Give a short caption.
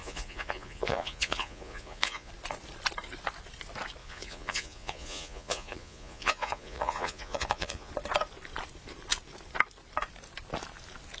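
Close-miked eating: wet chewing of a mouthful of rice.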